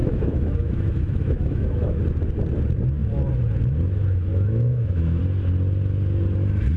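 Hillclimb race car's engine running while the car sits stationary, idling with its pitch stepping up and down as it is revved in short blips, heard close up with a noisy haze over the microphone.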